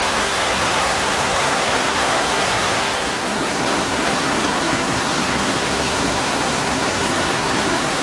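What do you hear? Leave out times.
Steady rushing noise with no rhythm or pitch.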